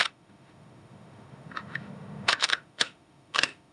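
Glock 43X pistol's slide being fitted onto the frame rails and racked into place: a sharp metallic click at the start, then a quick run of clicks and clacks about two and a half seconds in and two more over the next second.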